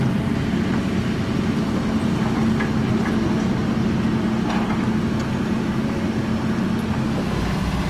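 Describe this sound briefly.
Zoomlion hydraulic excavator's diesel engine running steadily under load as it digs and loads dirt, with scattered short knocks and clanks from the bucket and dirt.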